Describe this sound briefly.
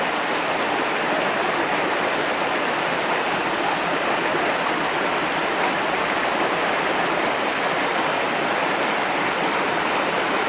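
Shallow rocky stream running: a steady rush of water over stones.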